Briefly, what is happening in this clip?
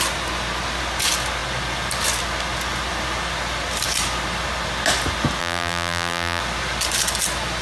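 Metal tongs clicking and clinking against an air fryer basket and a metal pan as foil-wrapped ribs are lifted out, with foil crinkling: scattered light clicks over a steady low hum.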